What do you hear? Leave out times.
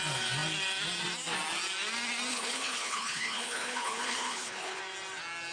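Several small two-stroke engines of 1/5-scale gas RC race trucks revving up and down together, their overlapping pitches rising and falling as the throttles open and close.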